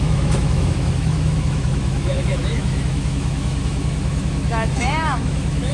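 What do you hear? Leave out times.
A steady low mechanical hum, like a motor or engine running, with a few short knocks and faint voices over it.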